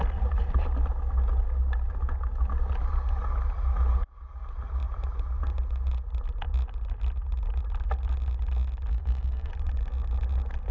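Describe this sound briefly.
Heavy wind rumble on the microphone during a fast bicycle ride over a leaf-strewn dirt path, with tyre noise and scattered clicks and rattles over the bumps.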